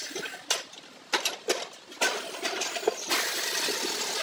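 Metal tyre levers and the tyre-changer's mounting head knocking and clinking against an alloy wheel rim as a car tyre is levered off, several sharp knocks. From about three seconds in a steady rushing, scraping noise follows as the tyre comes off the rim.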